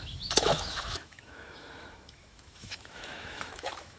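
A short splash as a small largemouth bass is dropped back into the pond at the boat's side, over wind buffeting the microphone that dies away about a second in.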